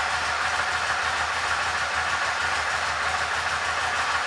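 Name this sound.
motorcycle engine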